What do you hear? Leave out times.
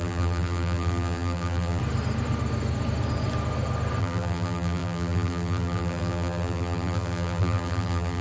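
CSX GE ES44DC (GEVO) diesel locomotives rumbling steadily as the train approaches, growing slightly louder. Insects chirr high and rhythmically over it.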